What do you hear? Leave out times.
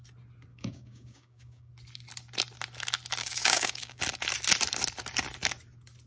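Cards being handled and set down with soft clicks.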